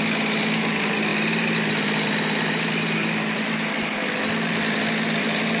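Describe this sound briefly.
Evolution 20GX two-stroke gasoline model-airplane engine running steadily on a break-in run, turning its propeller.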